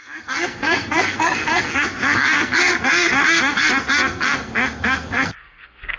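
Many ducks quacking rapidly, the calls overlapping in a dense chorus that cuts off suddenly about five and a half seconds in. A faint quieter stretch follows.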